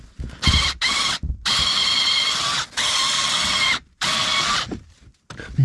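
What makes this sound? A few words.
power drill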